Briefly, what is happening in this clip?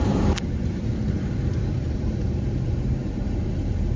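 Car in motion heard from inside the cabin.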